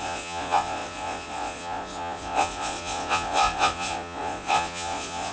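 Valve being hand-lapped into its seat in an aluminium Toyota 3UZ V8 cylinder head, a suction-cup lapping stick spun back and forth between the palms: a rhythmic gritty rasp of very fine grinding paste between valve face and seat, broken by a few sharp clicks as the valve is tapped back onto the seat. The rasp is one the rebuilder judges pretty good, its note changing as the seat gets nice and smooth.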